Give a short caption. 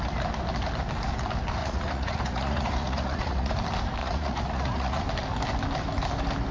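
Hooves of a column of cavalry horses clip-clopping on the tarmac road, many overlapping hoofbeats in a dense, continuous patter as the column approaches.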